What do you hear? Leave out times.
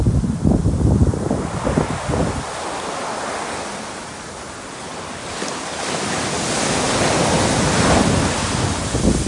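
Wind rushing and buffeting over the microphone at an open car window as the car moves.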